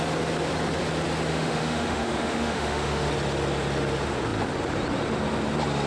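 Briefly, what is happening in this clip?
Vehicle engine droning steadily while climbing a winding mountain road.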